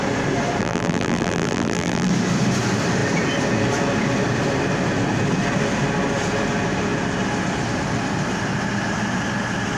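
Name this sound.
freight train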